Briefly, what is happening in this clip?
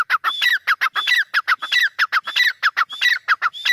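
Grey francolin calling.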